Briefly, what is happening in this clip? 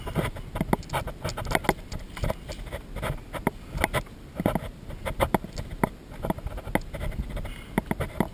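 Someone scrambling over loose rock and gravel in a cave: irregular crunches, scrapes and knocks, with a few sharper knocks.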